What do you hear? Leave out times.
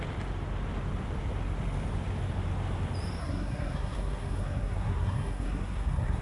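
City street traffic heard from a moving bicycle: a steady low rumble of passing vehicles.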